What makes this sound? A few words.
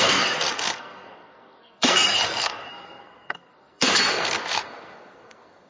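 rifle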